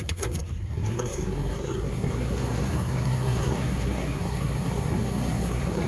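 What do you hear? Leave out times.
A utility vehicle's engine runs under load while the vehicle is driven through mud, its pitch rising and falling with the throttle.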